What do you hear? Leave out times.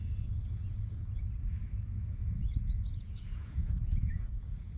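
Birds chirping over a steady low rumble.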